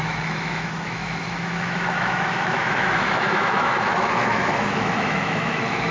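A diesel locomotive's engine runs with a steady low hum, and a pickup truck drives past on the road about four seconds in, its engine and tyre noise swelling and then fading.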